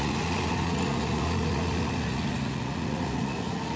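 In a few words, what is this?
bus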